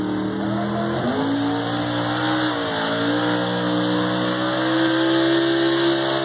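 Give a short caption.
Big-block Chevy V8 in a lifted pickup at full throttle pulling a weight-transfer sled.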